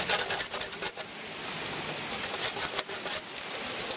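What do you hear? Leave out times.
Steel trowel scraping and pressing wet mortar into the joints of hollow clay bricks, a long run of short, quick scrapes.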